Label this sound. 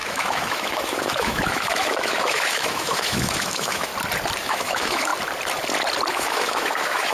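kayak paddling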